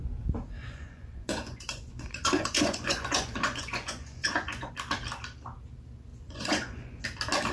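A paintbrush stirred and tapped in a cup of rinse water: a run of quick small splashes and clicks, busiest in the middle and again near the end.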